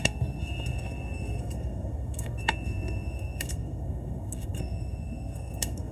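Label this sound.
multimeter beeper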